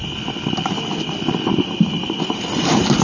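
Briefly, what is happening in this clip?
Small campfire of sticks and dry grass crackling and popping in irregular clicks.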